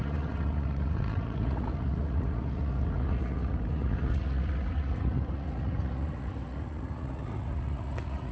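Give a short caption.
Wind buffeting the microphone of a camera carried on a moving bicycle: a steady low rumble.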